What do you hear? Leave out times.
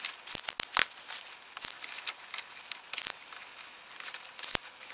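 Automatic wire stripper working on car-radio wiring: scattered sharp clicks of its jaws snapping.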